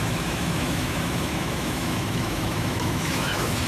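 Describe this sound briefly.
Mutton and potatoes being stir-fried in spiced masala in a metal kadai (kosha mangsho being browned): a steady sizzle.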